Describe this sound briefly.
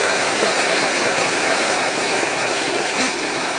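Honda C90's small 90cc single-cylinder engine running steadily at high revs as the bike cruises at about 45 mph, mixed with wind rushing over the microphone.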